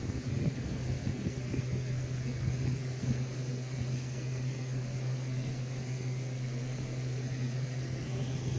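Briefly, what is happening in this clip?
Evaporative room air cooler's fan running.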